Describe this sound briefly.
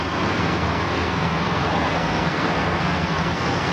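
Steady city traffic noise from the streets below, engines and tyres blending into a constant hum.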